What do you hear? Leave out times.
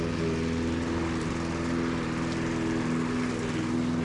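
Petrol walk-behind rotary lawn mower engine running steadily while it is pushed across the lawn cutting grass.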